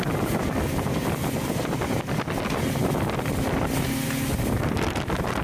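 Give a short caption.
A heavy engine, most likely the fire tender's, running steadily.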